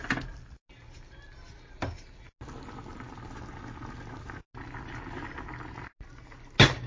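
A quick series of cooking sounds: water poured into a stainless saucepan of quinoa, then the quinoa bubbling at a boil. Near the end a spatula knocks and scrapes three times against a stainless frying pan as chicken pieces are flipped, the first knock the loudest.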